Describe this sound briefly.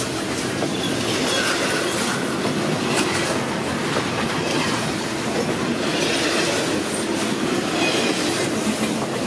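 Double-stack intermodal freight train's container well cars rolling steadily past at close range, wheels clacking over the rail. Faint, short high-pitched wheel squeals come now and then.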